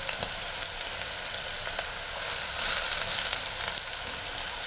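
Chopped onions and green chillies frying in oil in a pot on a low flame, a steady gentle sizzle.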